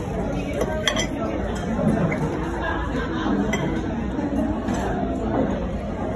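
Restaurant dining room sound: a steady background chatter of many diners, with clinks of cutlery and dishes, a sharper clink about a second in.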